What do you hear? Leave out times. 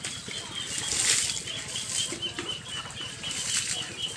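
Water splashing and scrubbing in short, irregular bursts as bicycles are washed by hand, over a steady high-pitched pulsing trill that runs on without a break.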